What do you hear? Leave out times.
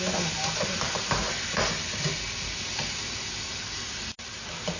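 Noodles sizzling in a nonstick frying pan while a slotted spatula stirs and scrapes them, with a steady hiss and occasional sharp clicks of the spatula against the pan.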